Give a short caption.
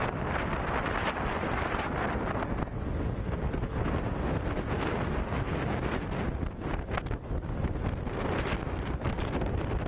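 Wind buffeting the microphone of a GoPro Hero 3+ on a scooter moving at road speed: a loud, steady rush with constant low flutter, masking the ride's other sounds.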